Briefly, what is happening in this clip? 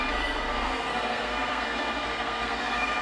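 Steady running hum of a train, with several held steady tones.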